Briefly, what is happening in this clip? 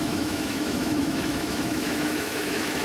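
Homemade steam whistle made from an empty propane cylinder, blowing a steady, deep, slightly wavering tone over the hiss of escaping steam.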